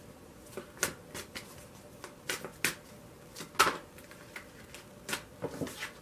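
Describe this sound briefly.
A tarot deck being shuffled by hand.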